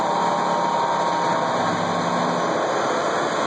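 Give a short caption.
Machine tool rough-milling the bore of crankshaft bearing half-shells with an indexable-insert milling cutter: steady spindle and cutting noise.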